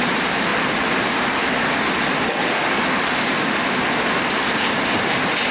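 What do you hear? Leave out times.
Steady roar of a busy commercial kitchen running, with a few faint knocks and clicks of utensils over it.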